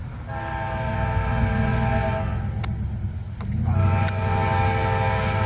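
Amtrak diesel locomotive's multi-tone air horn sounding two long blasts, the second running on past the end, over the low rumble of the approaching train.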